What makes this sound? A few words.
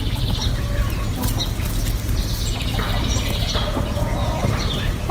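chicken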